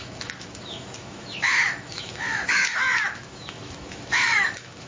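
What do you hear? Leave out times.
House crows cawing.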